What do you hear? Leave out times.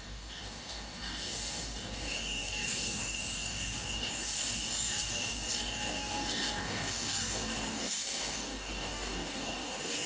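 Freight train passing close, led by an EMD GP40 diesel locomotive.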